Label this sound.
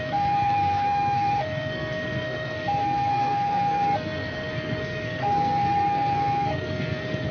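crossing alarm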